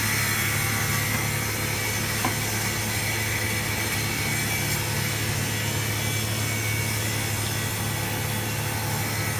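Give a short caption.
Multiblade stone mosaic cutting machine running steadily: a low motor hum under the continuous high hiss of its saw blades cutting stone.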